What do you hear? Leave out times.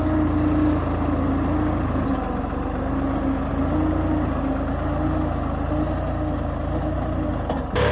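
New Holland 3630 TX Super tractor's diesel engine running steadily under load as it drags a rear leveling blade through loose soil, its pitch wavering slightly.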